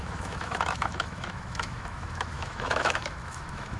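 Rustling and knocking of a cast net and plastic bait bucket being handled on a kayak, in scattered short bursts that are loudest about a second in and again about three seconds in, over a steady low rumble.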